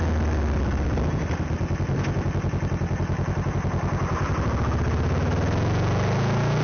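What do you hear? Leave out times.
Kawasaki Versys 650 motorcycle's parallel-twin engine accelerating.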